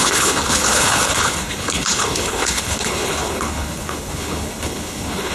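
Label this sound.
rustling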